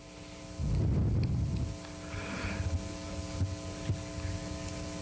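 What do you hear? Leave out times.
Steady electrical mains hum from the talk's sound and recording system, a set of unchanging tones.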